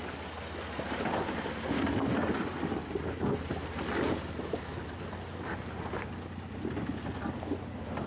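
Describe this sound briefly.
Toyota Land Cruiser 80 series crawling slowly over a rocky trail: irregular crunching and knocking on rock and dry leaves over a low, steady engine rumble.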